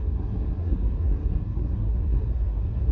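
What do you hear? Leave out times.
A car driving along a city street: a steady low rumble of engine and road noise with no sudden sounds.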